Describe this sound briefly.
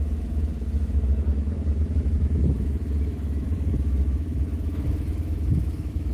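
Steady low rumble of running vehicle engines.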